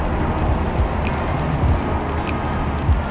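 Steady low rumble of outdoor background noise, with a few faint ticks.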